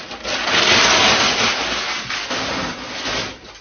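A sheet of butcher paper rustling and crinkling loudly as it is handled and crumpled up. The sound starts about half a second in, goes on for about three seconds and fades out near the end.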